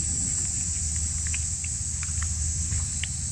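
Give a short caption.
Steady high-pitched insect chorus over a low steady rumble, with scattered short taps and ticks.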